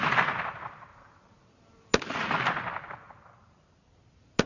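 KelTec PMR-30 .22 Magnum pistol firing three shots about two and a half seconds apart, each a sharp crack followed by an echo that dies away over about a second.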